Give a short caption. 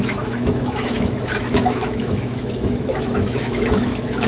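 Maytag wringer washer agitating a load of clothes in soapy water: rhythmic sloshing and swishing over a steady low hum.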